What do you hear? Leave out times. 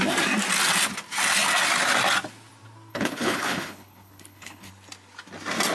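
A metal soil blocker and a plastic seed tray being handled in damp coco coir and perlite potting mix, giving scraping, rustling and light rattling.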